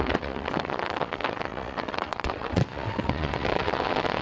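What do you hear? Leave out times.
Aerial fireworks display: shells bursting in a dense, continuous string of bangs and crackles, many reports overlapping.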